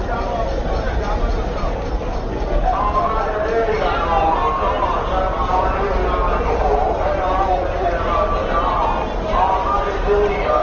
Oshodi P.A system (Lagos Soundscape)